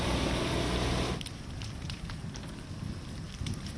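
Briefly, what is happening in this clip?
Wildfire burning: a loud, steady rushing hiss of flames.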